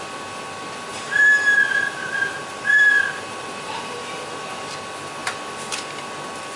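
Two high whistled notes, the first about a second in and the second about three seconds in, each held briefly at a steady pitch, over a faint steady hum. Two light clicks come near the end.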